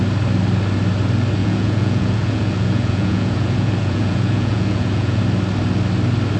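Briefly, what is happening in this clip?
Steton S 530 R thicknesser running: a steady, even low machine hum that does not change in level or pitch.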